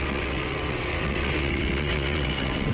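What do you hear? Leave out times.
Motorcycle engine running as the bike rides slowly along a rough dirt road, heard from an on-bike camera.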